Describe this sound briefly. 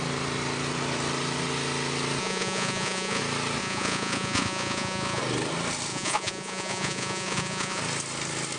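Small gas engine of a walk-behind trencher running steadily as it cuts rows in the soil.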